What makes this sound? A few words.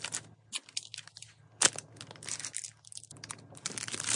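candy wrapper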